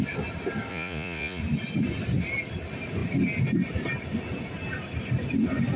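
Passenger train of LHB coaches running past close by on the next track: wheels knock over rail joints in irregular beats under a steady rumble, with a thin, steady high wheel squeal above.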